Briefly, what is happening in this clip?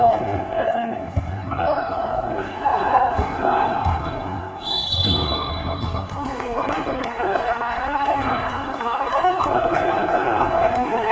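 A basketball bouncing on a wooden gym floor during play, with spectators' voices carrying through the echoing hall.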